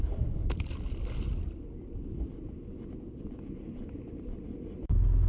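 Low water-and-rustle noise on a kayak with a few short clicks. About five seconds in, a sudden cut brings in the loud, steady low rumble of a car driving.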